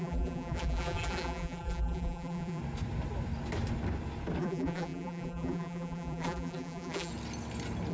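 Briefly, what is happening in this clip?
Peterbilt rear-loader garbage truck's diesel engine idling.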